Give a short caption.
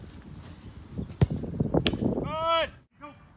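Soccer balls kicked, with sharp thuds.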